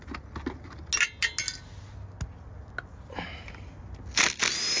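Small metal clinks and scrapes of hub cap bolts and a socket. Near the end comes a short burst from a Milwaukee M18 cordless impact driver spinning out a hub cap bolt.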